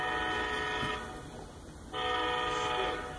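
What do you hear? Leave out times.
CSX SD40-3 locomotive's air horn sounding for a grade crossing.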